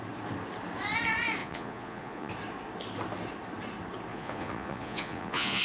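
A single short, high, wavering cry about half a second in, among scattered small clicks of eating; near the end a brief breathy hiss.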